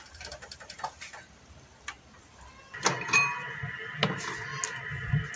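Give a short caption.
Scattered light clicks and taps of a plastic slotted spatula against a nonstick pot as fried gulab jamun are moved around in sugar syrup.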